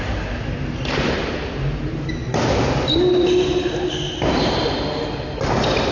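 Badminton rackets striking a shuttlecock during a rally, about five sharp smacks a second or two apart, each echoing in a large hall.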